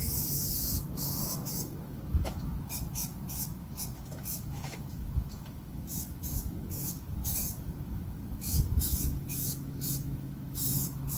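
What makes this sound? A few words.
spray can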